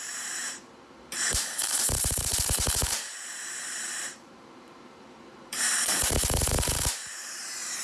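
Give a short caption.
MIG welder tacking a nut onto a broken exhaust bolt in an aluminium cylinder head, turned up for deep penetration.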